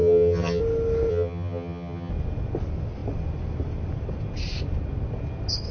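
Telephone ringback tone while a call connects: one steady beep about a second and a half long, followed by a wait on the open line with faint background noise.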